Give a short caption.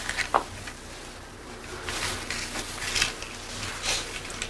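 Paper rustling with scattered light clicks and taps as small objects are handled on a desk, over a faint steady hum.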